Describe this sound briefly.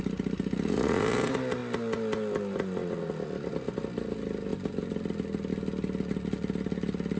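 Johnson 9.9 two-stroke outboard running on a stand with a freshly rebuilt carburetor while its air mixture is fine-tuned.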